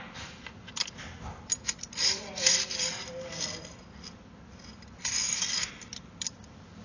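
Aluminium sliding-door roller assemblies being handled on a tabletop: scattered clicks and clinks of the metal brackets, bolts and nylon-wheeled carriages knocking together, with a few short rubbing, scraping sounds.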